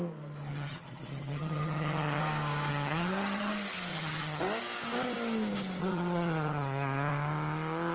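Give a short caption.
Renault Clio rally car's engine at full throttle on a gravel stage, revs climbing and dropping through the gear changes, with brief lifts of the throttle.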